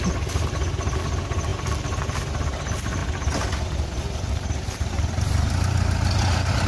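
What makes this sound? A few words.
truck engine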